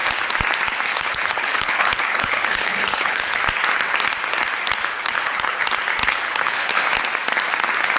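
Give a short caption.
Audience applause.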